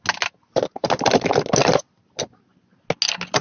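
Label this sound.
toy figures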